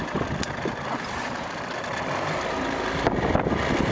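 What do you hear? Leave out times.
A motorboat's engine running slowly, with wind gusting on the microphone and water slapping the hull.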